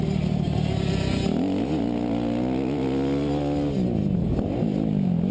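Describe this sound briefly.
Motocross dirt bike engine, heard from the rider's helmet camera, revving up and dropping back again and again as the bike accelerates and backs off through the track's corners and straights.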